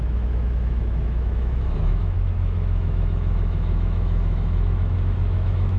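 Dump truck's diesel engine heard from inside the cab, running steadily; about one and a half seconds in its note steps up and holds higher, easing back near the end.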